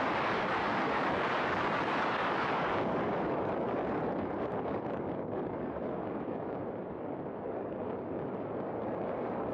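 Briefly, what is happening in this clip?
Race car running at speed on track, heard through an onboard camera microphone as a dense rush of engine, tyre and wind noise.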